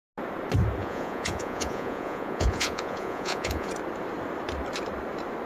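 After a moment of dead silence, a steady hiss with scattered light clicks and knocks, the sharpest about half a second in.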